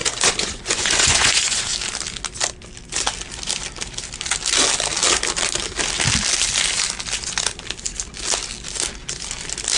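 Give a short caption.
Foil wrappers of 2018 Panini Unparalleled football card packs crinkling and tearing as they are ripped open by hand, in repeated bursts of crackling.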